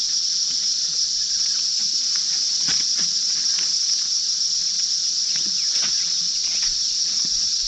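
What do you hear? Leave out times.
Steady high-pitched drone of insects that does not let up, with scattered faint clicks and rustles beneath it.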